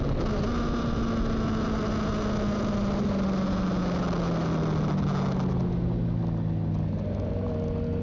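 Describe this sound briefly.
Onboard sound of a supersport motorcycle's engine at speed, its pitch falling and rising again and again as the rider rolls off and back on the throttle, with wind rushing over the microphone.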